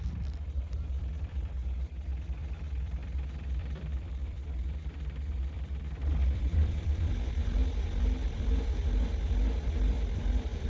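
A Ford car's engine running at idle, heard from inside the cabin as a steady low rumble that gets louder about six seconds in.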